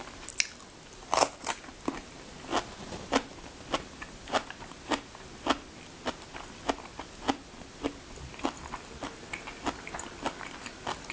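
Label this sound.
chewing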